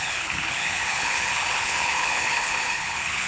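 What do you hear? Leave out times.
Corded electric hand drill boring a hole through a copper spatula blade.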